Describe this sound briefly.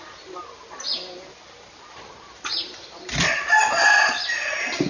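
Birds chirping.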